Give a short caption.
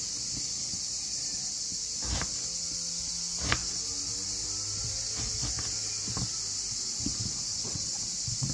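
Kitchen knife slicing an eggplant into rounds on a plastic cutting board.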